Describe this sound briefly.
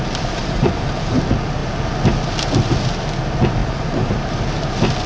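Steady storm noise of wind-driven rain and sea spray in a Bora gale, with many scattered sharp ticks of drops striking close by.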